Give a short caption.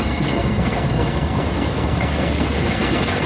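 Diesel-hauled commuter train rolling slowly past on curving track.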